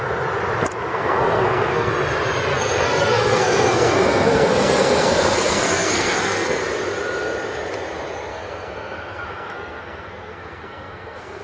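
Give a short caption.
Small twin-engine business jet passing low on landing approach.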